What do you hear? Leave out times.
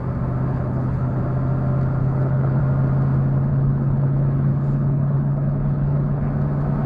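A 1988 Lamborghini Countach replica's engine, heard from inside the cabin on a test drive after its injector seals were repaired.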